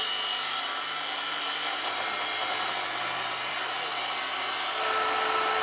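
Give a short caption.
Table saw ripping a long length of recycled timber.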